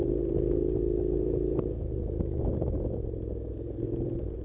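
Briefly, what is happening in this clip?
Honda NC700's 670 cc parallel-twin engine running steadily at a moderate pace while the bike rides over a rocky gravel track, with scattered clatter and rattles from the rough ground.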